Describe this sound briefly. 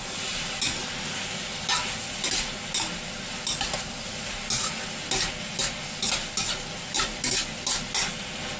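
Meat sizzling in a stainless steel wok.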